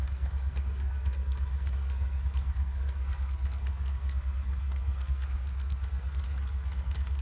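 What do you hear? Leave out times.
Model train running along the track: a steady low rumble with faint, irregular clicks.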